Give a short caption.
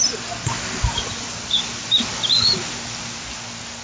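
Birds calling in short, scattered chirps over a steady faint hiss.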